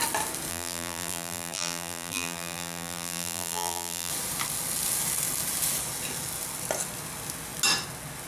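Hot fried rice sizzling in a non-stick pan as a metal spatula scrapes it out onto a plate, with a few sharp clinks of the spatula about one and a half seconds in and again near the end.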